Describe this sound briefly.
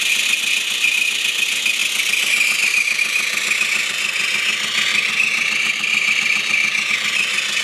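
Live steam hissing steadily and loudly from a bench test rig, where a stationary boiler feeds steam to the cylinders of a 16mm-scale Baldwin 8-12D Mogul chassis. The hiss stays even throughout.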